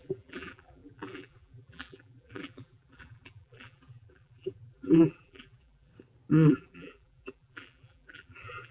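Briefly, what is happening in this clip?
Microwaved Argo cornstarch chunks crunching and crumbling in an irregular run of crunches.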